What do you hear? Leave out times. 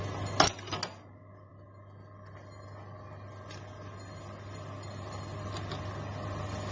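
Eyelet-setting machine humming steadily, with sharp strikes of the press.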